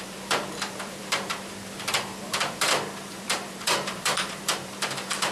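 Raindrops dripping, a string of irregular light ticks, two or three a second, over a steady low hum.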